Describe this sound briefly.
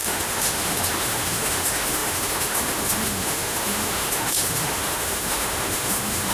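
Steady rain with scattered close drop impacts ticking through it.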